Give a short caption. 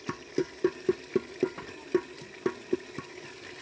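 Long wooden spoon stirring a simmering onion-tomato masala in an aluminium pot over a steady sizzle.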